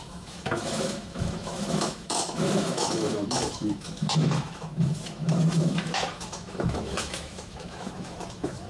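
Irregular clatter of objects being handled and set down on tables: a string of sharp knocks and clinks, loudest about four seconds in and again near the end, with faint voices in the background.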